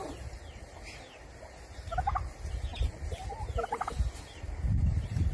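White domestic turkey tom gobbling three times, short warbling bursts spaced about two seconds apart. A low rumbling noise rises near the end.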